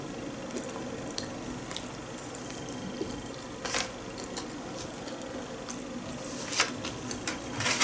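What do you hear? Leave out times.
Soft chewing of a sushi roll.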